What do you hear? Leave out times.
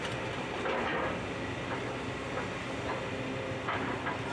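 Excavator diesel engine running steadily while its thumb bucket breaks apart and drags house debris.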